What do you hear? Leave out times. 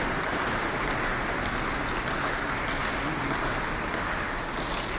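Audience applauding steadily.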